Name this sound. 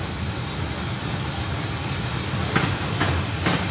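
steam train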